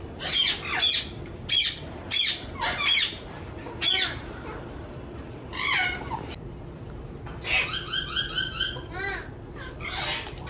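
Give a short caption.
Parrots in an aviary calling.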